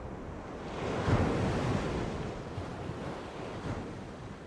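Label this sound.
ocean waves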